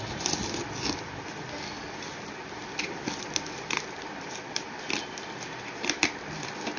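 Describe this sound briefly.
Plastic parcel wrapping crinkling and crackling as it is handled and cut open with a blade.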